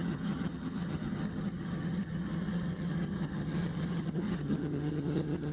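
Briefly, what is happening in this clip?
Suzuki GSX650F's inline-four engine running on the road under a steady rush of wind noise.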